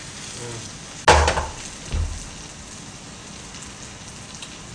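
Green onion pancake sizzling steadily in a frying pan on a gas burner. About a second in comes a sharp, loud knock of the pan set down on the burner, then a softer thump.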